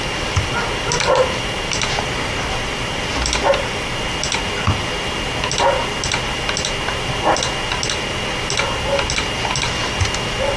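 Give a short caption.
Scattered clicks of a computer mouse and keyboard, many in quick pairs, over a faint steady high-pitched whine.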